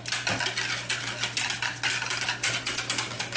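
A metal utensil beating food briskly in a plastic bowl, with quick scraping strokes against the bowl's sides several times a second.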